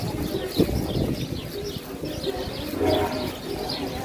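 Birds chirping repeatedly in trees, with outdoor background noise and a brief thump just under a second in.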